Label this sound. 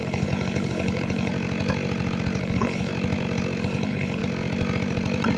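chainsaw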